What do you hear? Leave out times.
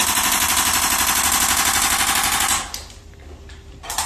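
ArthroStim handheld instrument adjuster firing a rapid machine-gun-like train of taps into the patient's upper back, in three runs.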